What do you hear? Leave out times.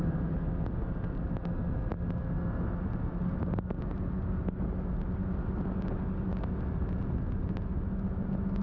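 Vehicle engine running at a steady cruise, a constant drone that holds its pitch, with the rush of wind and travel noise over the microphone.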